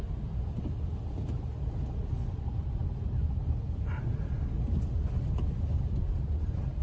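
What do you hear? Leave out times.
Car driving, heard from inside the cabin: a steady low rumble of engine and tyres on a wet, slushy road.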